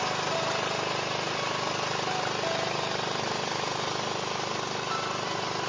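Small OHV petrol engine running steadily, driving the belt-driven piston air compressor that supplies a paint spray gun. It cuts off suddenly just before the end.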